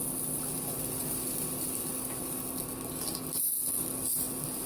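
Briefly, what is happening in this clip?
Chicken satay skewers sizzling on a hot grill.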